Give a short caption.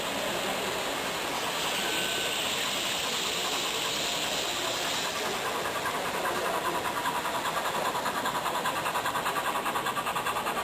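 Märklin model trains running on the layout's track, a steady rolling clatter under the chatter of a crowded hall.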